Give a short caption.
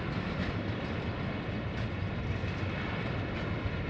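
Freight train tank wagons rolling past: a steady rumble of steel wheels on rail with scattered clicks as the wheels cross rail joints.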